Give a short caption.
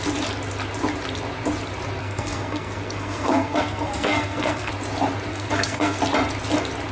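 Raw chicken being mixed by hand into a yogurt-and-spice marinade in a metal bowl: irregular wet squelches and small clicks against the bowl, over a steady low hum.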